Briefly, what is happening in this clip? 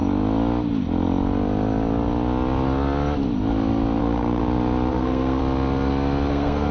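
Yamaha WR155R supermoto's single-cylinder engine accelerating up through the gears.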